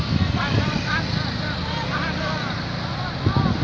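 Road traffic on a hill bend: a vehicle engine passing with a steady low rumble, and people's voices calling out in short snatches over it.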